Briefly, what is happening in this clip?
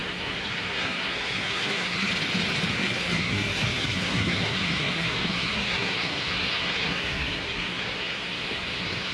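Miniature live-steam locomotive and its passenger riding cars running along a small-gauge ridable track, the wheels clattering steadily on the rails.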